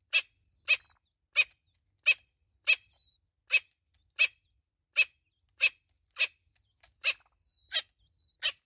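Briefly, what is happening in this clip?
Natal spurfowl pecking seed from a plastic bottle feeder.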